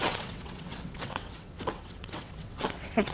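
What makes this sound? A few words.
pouring water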